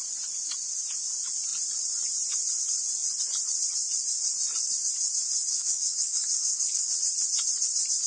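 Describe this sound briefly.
Loud, steady, high-pitched insect chorus with a fine rapid pulsing, beneath it faint scraping ticks of a blade peeling green papaya.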